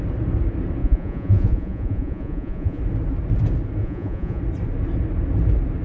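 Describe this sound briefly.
Car driving along a road: a steady low rumble of tyres and engine, with a few short light knocks along the way.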